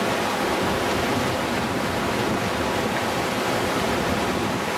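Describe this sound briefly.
Class 3 whitewater rapid rushing loudly and steadily, heard from on board a small raft riding through it at water level.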